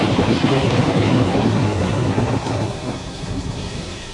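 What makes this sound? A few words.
thunderstorm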